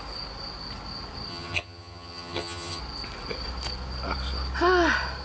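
A steady high insect trill from the garden, with one sharp clink of tableware about one and a half seconds in. Near the end a person gives a brief voiced "mm".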